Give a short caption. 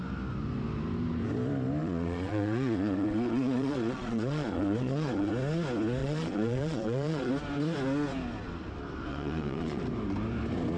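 Yamaha motocross bike's engine being ridden hard, its pitch climbing and falling again and again as the rider works the throttle through the gears.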